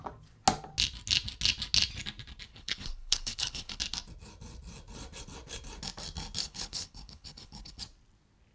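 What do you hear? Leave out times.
Edges of a small sheet-metal plate being worked by hand with rapid scratching, filing strokes.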